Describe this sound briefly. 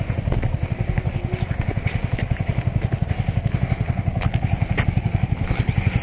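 Motorcycle engine idling with a fast, even low putter, and a few short sharp clicks over it.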